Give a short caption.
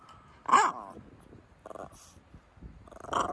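Animal calls.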